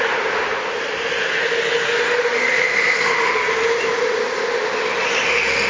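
Go-kart engines running at speed around the track, a steady drone, with one kart passing close about three and a half seconds in. The sound cuts off abruptly near the end.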